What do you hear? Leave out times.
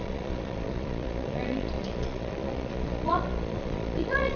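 A scattering of short, soft voice sounds.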